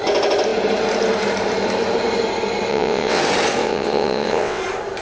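Heng Long Challenger 2 RC tank running: its sound unit plays a simulated tank engine through a small speaker, mixed with the whir of the steel gearbox and the clatter of metal tracks as the tank pivots in place.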